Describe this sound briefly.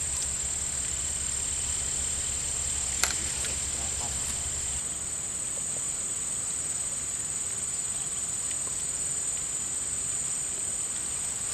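Steady, high-pitched drone of insects.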